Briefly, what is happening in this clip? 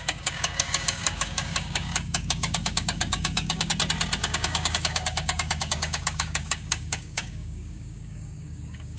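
Ratcheting clicks from a homemade mobile antenna tower's crank as the mast is cranked down.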